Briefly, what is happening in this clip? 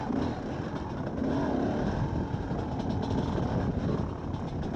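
Enduro dirt bike engine riding a rough rocky trail, its revs rising and falling as the throttle is worked, with knocks and rattles from the bumps.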